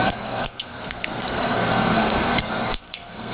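Light metal clicks and scrapes of a steel wire peg hook and a metal single wire hook lock being handled and slipped onto a looped wire hook, a few irregular clicks.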